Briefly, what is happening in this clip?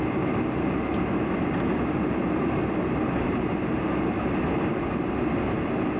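Steady cabin noise inside a Boeing 747 as it taxis, the engines running at low power.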